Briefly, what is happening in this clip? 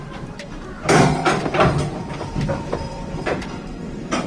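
Thin plastic cable ties being threaded and pulled tight with short ratcheting zips, among irregular clicks and rattles of plastic parts being handled.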